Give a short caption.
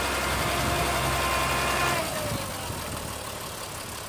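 International 955 XL tractor's diesel engine running as it drives along.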